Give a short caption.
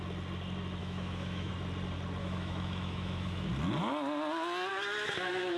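Lamborghini Aventador's V12 holding a steady note at the line.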